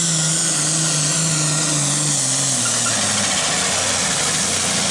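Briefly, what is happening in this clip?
Turbocharged straight-six diesel of a John Deere 4430 super farm pulling tractor running flat out under the load of the pulling sled, with a high whine that slowly falls.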